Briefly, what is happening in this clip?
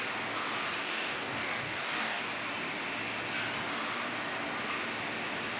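Wine bottling line running: steady loud machine noise from a rotary bottle filler and capper, with frequent short clicks and knocks from the mechanism and the bottles moving through it.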